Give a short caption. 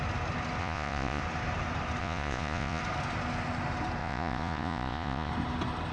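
Heavy silage-harvest machinery running steadily: the engines of a forage harvester and a dumper truck chopping and hauling maize.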